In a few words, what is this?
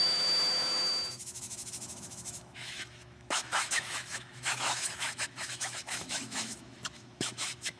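angle grinder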